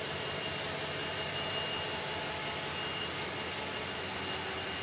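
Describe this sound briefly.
Railway diesel engine running steadily, with a high steady whine over its low hum.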